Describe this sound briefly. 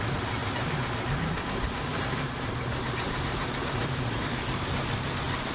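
Allis-Chalmers crawler tractor's engine working steadily under load as it drags a weight-transfer pulling sled, with the sled grinding along the dirt.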